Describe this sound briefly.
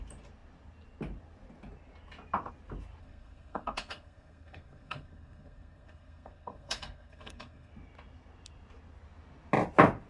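Irregular clicks and knocks of metal and plastic parts as the bar and chain of an Alpina ACS 46 chainsaw are handled and fitted by hand.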